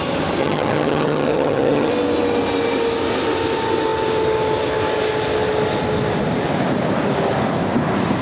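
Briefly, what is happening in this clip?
Boeing 777-300ER's twin GE90 turbofan engines on final approach to land.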